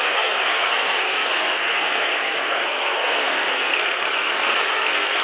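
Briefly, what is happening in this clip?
Small single-cylinder pit bike engine running hard, heard close up from on board.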